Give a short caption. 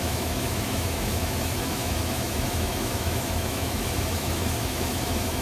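Inside the cockpit of an F-15 Eagle fighter jet: its twin turbofan engines and the rushing air give a loud, steady drone with a deep hum, through final approach and the landing rollout.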